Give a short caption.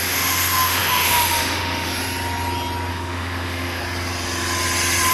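Small RC plane's electric motor whining in flight.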